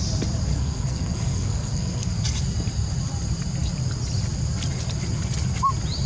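Outdoor ambience around foraging long-tailed macaques: faint rustles and clicks over a constant low rumble and a steady high drone, with one short squeak about five and a half seconds in.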